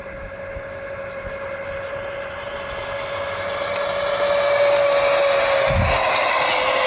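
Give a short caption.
Small electric scooter's motor whining at a steady pitch as it rides past. It grows louder as it approaches.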